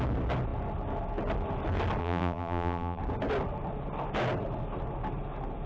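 Mack LR garbage truck with a Labrie automated side-loading arm running under steady low engine and hydraulic rumble. A series of sharp bangs and clatters comes as the arm tips a cart into the steel hopper, with the loudest bang a little past halfway through.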